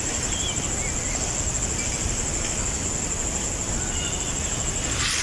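Field insects trilling steadily, a continuous high chirring, with a few faint chirps over it.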